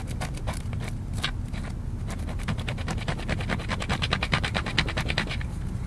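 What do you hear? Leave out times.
A sharp stone flake sawing at a twisted fibre cord in rapid back-and-forth scraping strokes.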